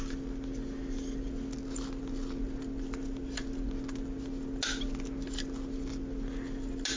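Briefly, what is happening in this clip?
Sharp plastic clicks from a Blythe doll head as it is handled and its eye mechanism is worked to change the eyes; the mechanism has been sticking.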